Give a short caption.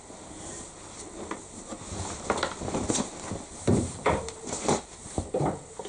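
Shirts being loaded by hand into the drum of a Hoover condenser tumble dryer: irregular rustling, clicks and knocks.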